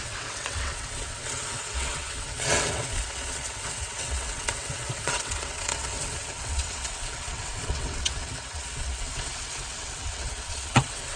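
Sausages and corn sizzling on a grill over an open fire: a steady frying hiss with a few sharp pops and crackles.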